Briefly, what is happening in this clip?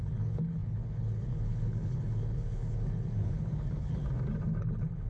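Sport fishing boat's engines running steadily under way: a loud, even low drone, with water rushing in the churning wake.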